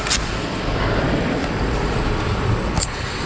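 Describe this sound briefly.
Steady low rumble of an idling engine.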